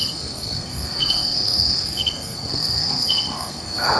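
Insects chirping: a high steady trill that swells and fades in slow waves, with a short, lower chirp about once a second.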